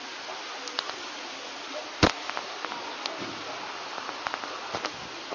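Steady rush of a waterfall inside a cave, with scattered sharp clicks and knocks over it. The loudest knock comes about two seconds in, and several more bunch up near the end.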